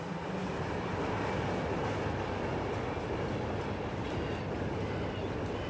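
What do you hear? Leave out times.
Train passing at close range: a loud, steady rush of wheels on the rails with clickety-clack.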